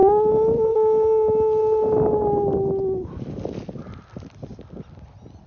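A person calling cattle with one long, drawn-out, high 'woo' of about three seconds that sags slightly in pitch at the end. Softer rustling follows.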